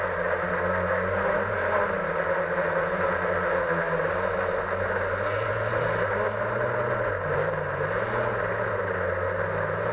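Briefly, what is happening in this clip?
Blade 350 QX quadcopter's electric motors and propellers buzzing steadily, heard from a camera mounted on it, the pitch wavering up and down with the throttle.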